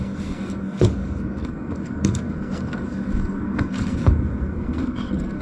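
Hands handling a budget planner binder on a desk: a few soft clicks and taps, the sharpest about a second in, over a steady low hum.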